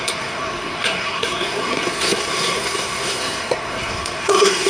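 Sparse metallic clinks from a stainless-steel billy-pot oven lid and a utensil being handled, a few single taps spread out, then a quick flurry of clinks near the end.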